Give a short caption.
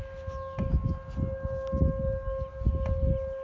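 Outdoor tornado warning siren sounding a steady, unwavering tone during a siren test.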